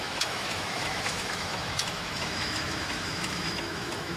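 Steady road and engine noise of a car driving slowly, heard from inside the cabin, with two sharp clicks about a second and a half apart.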